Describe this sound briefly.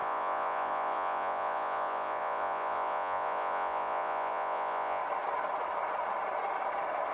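Locomotive running steadily during a switching move: a continuous mechanical hum and rattle with no horn blasts or coupling clanks.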